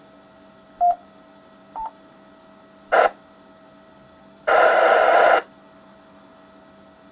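Amateur radio transceiver receiving on the ISS downlink frequency of 145.800 MHz: a steady whistling tone with a few short beeps at different pitches and a brief crackle, and about halfway through a loud burst of static hiss lasting about a second.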